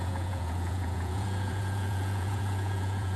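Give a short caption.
Heavy diesel engine of earthmoving machinery running steadily.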